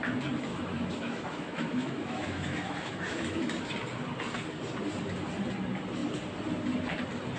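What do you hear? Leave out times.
Crinkling and rustling of bijao leaves as they are folded tightly around portions of plantain dough, heard as scattered short crackles over a steady background hum.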